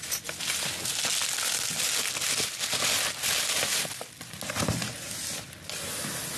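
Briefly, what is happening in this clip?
Black plastic bubble wrap being torn open and crumpled by hand.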